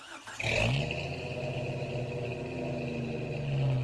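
1997 Jeep Cherokee engine started: a brief crank, then it catches under a second in with a quick rise in revs. It settles into a steady run at the tailpipe, with a slight rev near the end.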